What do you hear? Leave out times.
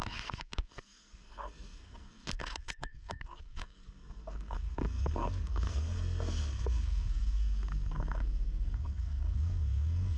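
Jet ski engine running under way over open water, with a deep rumble.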